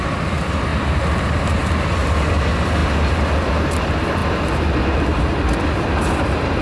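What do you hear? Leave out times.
Freight train passing.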